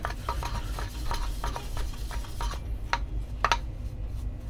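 Light, irregular clicks and taps from hand and brush working inside the opened Niche Zero coffee grinder, sweeping leftover coffee grounds down out of the burr chamber, with two sharper clicks about three seconds in.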